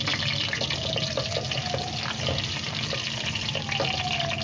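Cumin seeds sizzling and crackling in hot oil in a metal kadhai, with a wooden spoon stirring and tapping against the pan.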